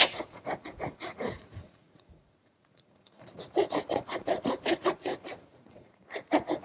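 Cardboard shipping box being cut open through its packing tape: rapid, rhythmic scraping strokes in three runs with short pauses between them.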